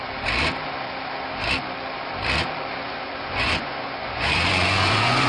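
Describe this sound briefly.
Nissan Patrol GR Y60's 4.2-litre straight-six diesel working under load as the truck crawls over a steep obstacle.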